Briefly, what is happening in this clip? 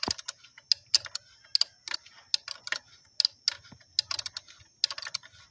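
Ratchet wrench clicking in short, uneven runs as it turns the nut of a bush puller, drawing the pivot bushing out of a motorcycle swingarm.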